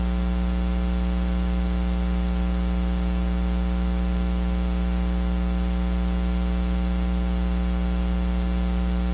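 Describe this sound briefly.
Steady electrical mains hum with a buzzy row of overtones and a faint hiss, unchanging throughout.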